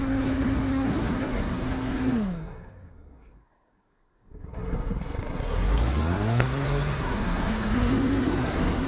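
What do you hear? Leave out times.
The brushless electric motor and propeller of a Parkzone P-51D Mustang RC plane, heard from a camera on its canopy, running at a steady pitch under loud rushing air.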